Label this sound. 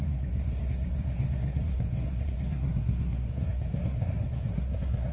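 motorcycle exhaust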